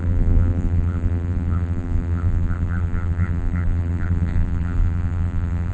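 A bird calling: a string of short calls, spaced about half a second apart at first, then quicker and higher about two and a half seconds in, over a low steady rumble.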